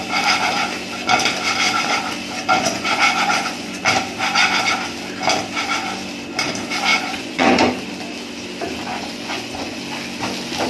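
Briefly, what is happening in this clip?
Fried chicken pieces being stirred and tossed in a hot nonstick wok with a wooden spatula: a steady sizzle under repeated scraping and clacking of the spatula against the pan.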